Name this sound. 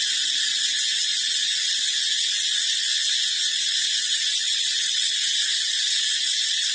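puppies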